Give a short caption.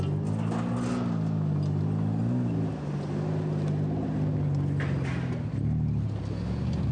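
Off-road 4x4's engine revving up and down repeatedly.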